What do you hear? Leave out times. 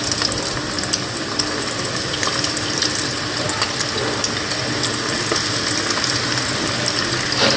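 Breadcrumb-coated chicken bread rolls deep-frying in hot oil, a faint steady sizzle with many small crackles.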